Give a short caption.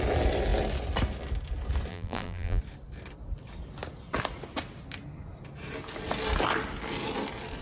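Masking tape being peeled off a freshly siliconed wing joint: a drawn-out ripping and rustling.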